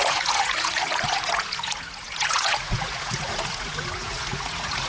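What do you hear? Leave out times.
Water splashing and sloshing around a person wading and working in muddy floodwater.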